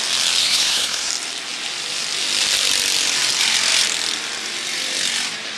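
A field of stock cars running hard around a short oval, their engines a loud, rasping blend that swells and fades as the pack goes by.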